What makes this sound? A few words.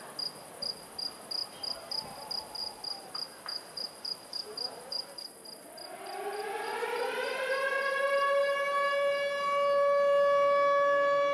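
siren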